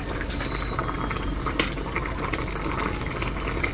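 Chicken afritada stew bubbling in tomato sauce in an electric cooking pot, with a metal ladle stirring through the potatoes and carrots and giving small scattered clicks.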